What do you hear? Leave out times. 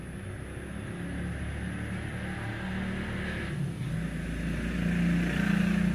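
A motor vehicle passing close by.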